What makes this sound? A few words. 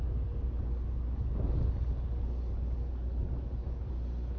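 motor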